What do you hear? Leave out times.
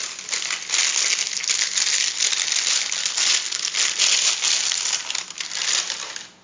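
Thin clear plastic bag crinkling as it is worked off and unwrapped from a camera lens by hand, a dense continuous crackle.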